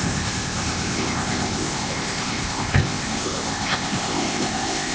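Steam tank locomotive moving slowly in reverse, with a steady hiss of steam and a single knock about three seconds in.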